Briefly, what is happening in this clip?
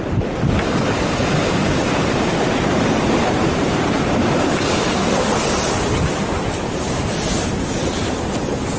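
Wind buffeting the microphone over the steady wash of small waves against concrete breakwater blocks.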